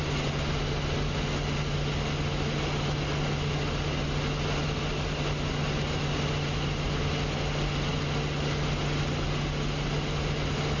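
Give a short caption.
Robinson R44 Raven II helicopter in steady cruise, heard from inside the cabin: its rotors and six-cylinder piston engine make a constant low drone over a wash of noise.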